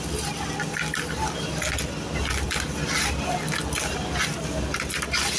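Hands squeezing and crumbling damp, gritty sand-cement mix in a plastic bucket, with irregular crunchy crackles as the grains grind and clumps break apart.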